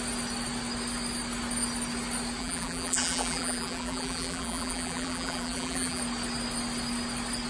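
Pin-type bread depanner on a bakery production line running: a steady mechanical hum with one constant low tone over a wash of machine noise. There is a brief sharp sound about three seconds in, and everything cuts off just before the end.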